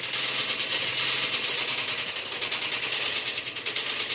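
A fast, even rattle of sharp clicks, loud and unbroken, fading out near the end.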